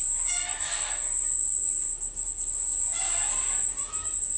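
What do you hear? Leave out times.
A fish being handled on a wooden chopping board, with a few sharp knocks, over a steady high-pitched insect trill and a low hum.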